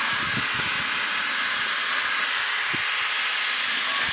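Cordless drill running steadily as it bores screw holes in wooden sleepers: an even whirring hiss with a thin, high whine.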